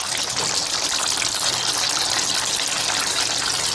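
Thick egg curry gravy simmering in a steel pot: a steady bubbling hiss with faint scattered pops.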